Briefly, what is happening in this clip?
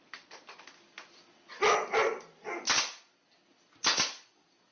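Pneumatic staple gun driving staples into the ends of wooden beehive frame bottom bars.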